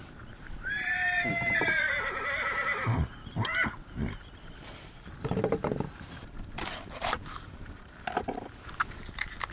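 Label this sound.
animal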